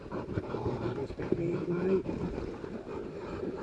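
Pig dogs panting as they hold a caught wild boar, with rustling and crackling of flax leaves and scrub. A short low moan about one and a half seconds in, lasting under a second.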